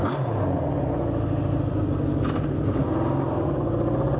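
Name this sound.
motorcycle engine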